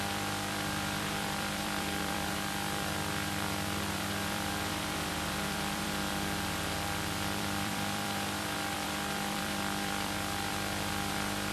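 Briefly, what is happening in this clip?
Steady mechanical hum with several fixed tones and a fine rapid flutter, unchanging throughout.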